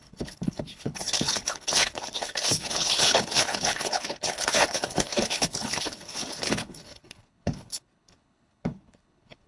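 Foil wrapper of a hockey card pack being torn open and crinkled by hands in nitrile gloves: a dense rustle lasting about six seconds. It is followed by a couple of light taps as the cards are pulled out.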